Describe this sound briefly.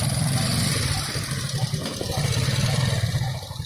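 Small motorcycle engine running at low speed as it is ridden slowly through a cone slalom.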